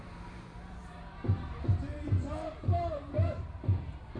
行政院, 台北市中正區忠孝東路一段1號 - SoundMap20121127-1
Students' protests in the Executive Yuan, Binaural recordings